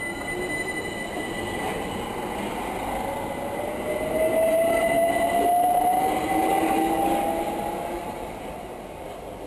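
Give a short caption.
London Overground Class 378 Electrostar electric multiple unit pulling away from the platform and accelerating past.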